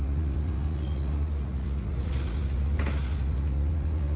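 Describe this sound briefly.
Diesel engine and running noise of an ADL Enviro 400 double-decker bus, heard from inside the passenger saloon.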